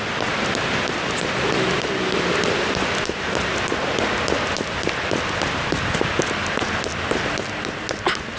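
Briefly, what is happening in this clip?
Rain falling.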